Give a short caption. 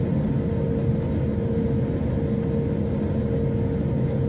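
Airbus A321neo cabin noise in flight on the descent to land: a steady rush of engine and airflow with a constant hum running through it.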